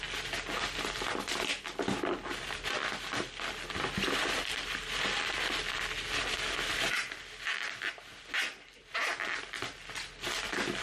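Thick plastic bubble wrap around a parcel crinkling and crackling irregularly as it is cut and pulled open with a utility knife.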